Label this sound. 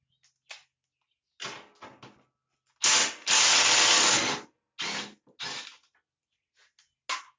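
drill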